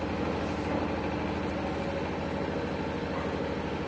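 An engine running steadily, giving a low, even hum.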